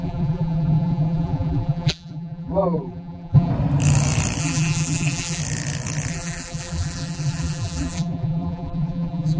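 Steady electrical hum with a sharp click a little over one and a half seconds in. From about three and a half seconds in, a small speaker driver wired straight to a power source gives off a loud, harsh hiss for about four seconds as it is overdriven.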